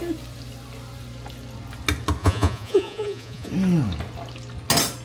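Boudin ball in a Hot Cheeto crust frying in a pot of oil, the oil sizzling steadily, while a metal spoon clinks against the pot a few times about one and a half seconds in. A single sharp knock stands out about four and a half seconds in.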